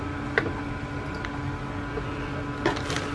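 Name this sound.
animal cry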